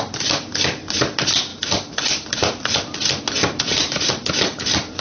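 A deck of tarot cards being shuffled by hand: a steady run of crisp card slaps, about three to four a second.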